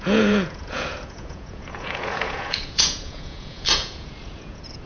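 Metal padlock on an ankle chain being worked with a key: three sharp clicks about two to four seconds in, with a rustle of handling before them. The lock does not open. A short vocal sound comes near the start.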